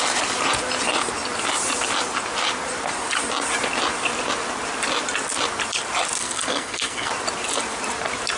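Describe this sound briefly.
Close-up chewing of raw radish: a run of crisp, irregular crunches in the mouth. A large fly buzzes around at times.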